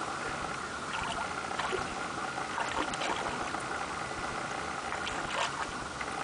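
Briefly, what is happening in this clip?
Small water splashes and lapping over a faint steady hiss, with a handful of short sharp splashes scattered through.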